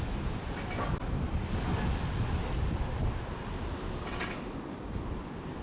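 Strong wind buffeting the microphone with a low rumble, over surf washing and breaking on shoreline rocks, with a couple of louder swells of surf about one and four seconds in.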